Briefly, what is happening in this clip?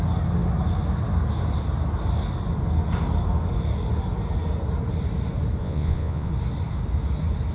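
Steady evening insect chorus, with high, even bands of chirring, over a constant low rumble of background noise.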